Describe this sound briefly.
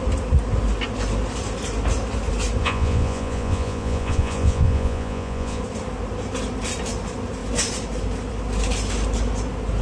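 Honey bee swarm buzzing steadily, with scattered short clicks and rustles over it.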